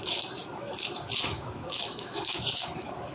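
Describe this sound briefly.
A knife cutting the scales off a large catla fish, lifting them away with the top of the skin.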